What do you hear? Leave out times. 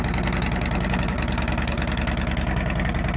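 Harley-Davidson 103-cubic-inch V-twin idling steadily through Vance & Hines Long Shots exhaust, just after starting.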